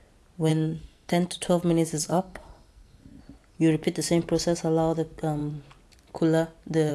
Kinderbetreuung of AfricanTide - Chinelos goat-meat pepper soup...
...you wanted to know the secrets of the entire recipe ...?